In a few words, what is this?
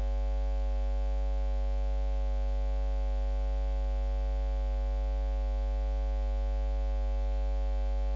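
electrical hum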